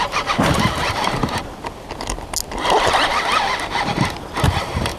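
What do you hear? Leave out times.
Baitcasting reel cranked quickly while fighting a hooked fish: uneven whirring from the reel's gears, with scattered clicks and a few brief squeaks.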